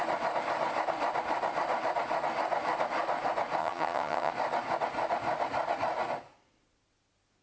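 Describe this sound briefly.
The rim of an upturned glass cup scraping round and round on a floured wooden cutting board as it is turned over a ricotta patty to shape it: two long stretches of steady, rough rubbing.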